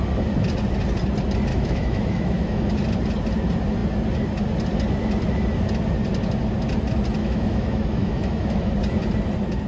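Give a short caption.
Semi truck's diesel engine running with a steady low drone.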